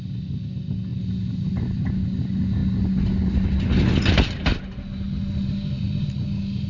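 Electric tram rolling along the rails and passing directly over a microphone at track level: a steady low hum and rumble build to a loud, rushing peak about three and a half to four and a half seconds in, ending in a sharp clack of the wheels, then the tram rolls away.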